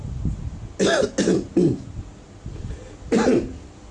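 A man coughing: three coughs in quick succession about a second in, then another near the end.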